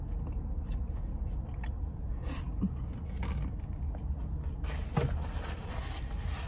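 Close-miked chewing and mouth sounds of a person eating a chicken sandwich, with scattered short smacks; the loudest comes just before five and a half seconds in.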